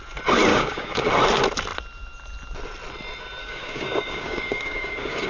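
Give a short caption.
Axial RBX10 Ryft RC rock bouncer crawling over loose quarry rocks: its Castle sensored brushless motor whines faintly while the tyres scrabble and slip, with scraping and clattering of rock in a few louder bursts. The slipping tyres are wheel spin, which the driver puts down to open front and rear diffs on slow technical terrain.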